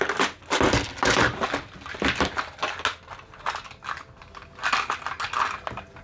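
Handling noise: a soft plastic bait bag crinkling, then a clear plastic compartment tackle box being opened and picked through, with irregular plastic clicks and rattles and one sharp click about three seconds in.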